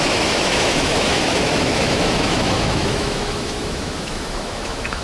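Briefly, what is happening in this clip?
Small waves washing up on a sandy shore, with wind on the microphone.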